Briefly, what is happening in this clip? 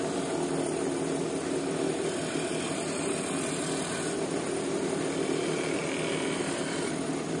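Shop-built disc sander running.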